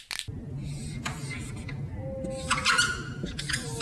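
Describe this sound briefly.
Instrumental post-rock soundtrack that opens with a dry rattle of quick, irregular clicks.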